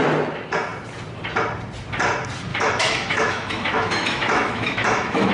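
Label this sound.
ratchet wrench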